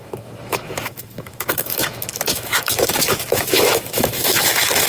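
Plastic shrink wrap on a boxed set being picked at with a pen tip and torn open: scratchy crinkling with many sharp clicks, sparse at first and growing busier from about two seconds in.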